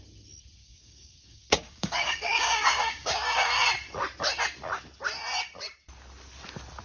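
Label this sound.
bow shot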